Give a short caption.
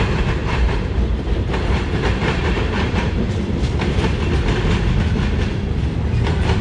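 Freight train cars rolling past: a steady rumble of steel wheels on rail.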